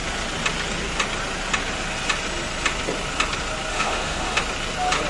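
Steady ticking, close to two clicks a second, over the low hum of an engine idling.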